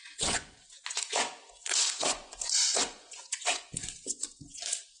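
Thick glossy slime with makeup mixed in being squeezed and kneaded by hand, giving a run of irregular wet squishes and small pops, loudest about halfway through.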